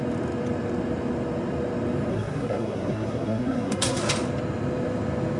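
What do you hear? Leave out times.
Steady cockpit drone with a constant hum inside a Boeing 737-800 flight simulator on approach.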